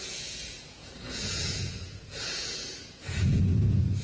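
Pranayama breathing: forceful breaths hissing through one nostril while the other is held shut by hand, three of them about a second apart. Near the end comes a louder, deeper breath blowing onto the close microphone.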